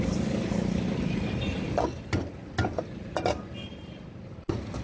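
Red slotted spatula stirring and tossing boiled noodles through sauce in a frying pan over a gas flame: over a steady low rumble, from about two seconds in, several sharp knocks of the spatula against the pan.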